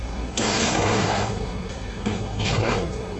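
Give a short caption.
Metal baking tray sliding into a home oven and the oven door being shut.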